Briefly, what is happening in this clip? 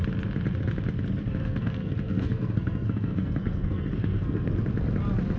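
An engine running steadily at an even pitch, with background voices.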